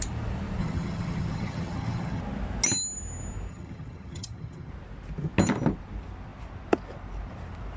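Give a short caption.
Scattered light metallic clicks and clinks over a steady low hum.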